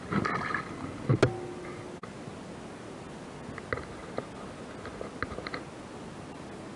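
Handling noise right against the camera's microphone: a loud knock about one and a half seconds in, then faint scattered clicks and rustles as hands work fishing line in front of the lens.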